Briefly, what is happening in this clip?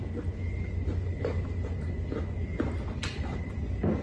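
Close-miked chewing of crisp, unripe Indian mango slices dressed with shrimp paste: irregular crunchy clicks as the firm fruit is bitten and chewed, over a steady low hum and a faint steady high whine.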